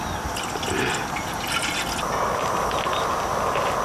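Liquid poured from a stainless-steel bottle into a metal camping kettle, splashing and trickling at first, then settling into a steadier filling sound about halfway through.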